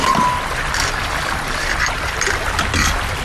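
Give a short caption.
Steady rushing of a nearby stream, with a few soft knocks and rustles as camping gear is taken out of a backpack and set down on a folding aluminium table.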